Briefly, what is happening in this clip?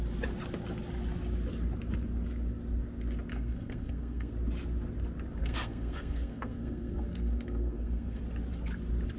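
A boat's engine running steadily with a low rumble and hum, with a few sharp clicks and knocks on board.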